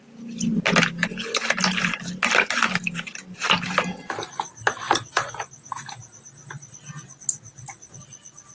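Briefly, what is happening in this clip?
Toothbrush bristles scrubbing a plastic phone case in a plastic tub.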